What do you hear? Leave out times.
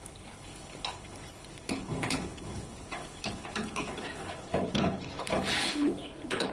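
Scattered knocks, clicks and scrapes of a utensil and a metal baking tray as chicken pieces are turned in a small countertop oven and the tray is slid out on its rack.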